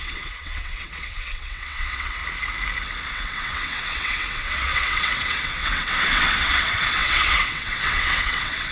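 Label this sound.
skiing wind noise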